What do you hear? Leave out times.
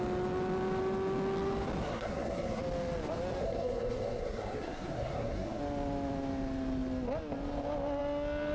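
2019 Yamaha R6's inline-four engine, breathing through an Austin Racing aftermarket exhaust, running at steady cruising revs under way. Its note slowly rises and falls with the throttle.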